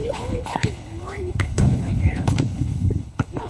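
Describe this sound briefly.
Basketballs being dribbled on a hard outdoor court.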